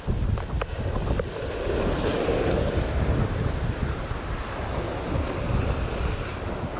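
Wind buffeting the microphone over surf breaking and washing against a rocky breakwater; the wash of a wave swells about two seconds in. A few light clicks in the first second and a half.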